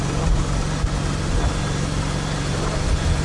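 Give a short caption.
Volkswagen Jetta's engine idling steadily.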